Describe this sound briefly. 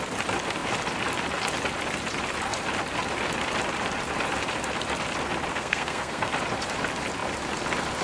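Steady rainstorm: rain falling in an even hiss, dotted with many taps of individual drops.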